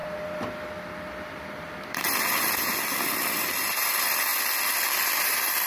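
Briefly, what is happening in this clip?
Gasless MIG welding arc, flux-cored wire fed from a MultiPro MIG-MMA/TIG 160 AS-MZ inverter welder onto aluminium plate.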